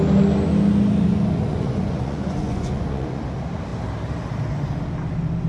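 A motor vehicle's engine running, its low hum loudest at first and fading over the few seconds, with a faint high whine slowly rising in pitch.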